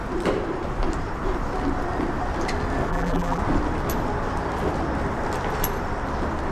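Wind buffeting a camera microphone: a steady low rumble with a few scattered light clicks.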